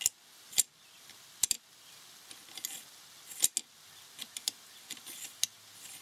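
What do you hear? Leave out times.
M1 carbine bolt being twisted and rocked into its seat in the receiver: an irregular series of sharp metal-on-metal clicks with light scraping between them.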